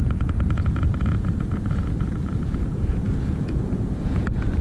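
Steady low rumble of wind on the microphone at the shore. A run of quick faint ticks sounds over the first couple of seconds, and a single sharp click comes about four and a half seconds in.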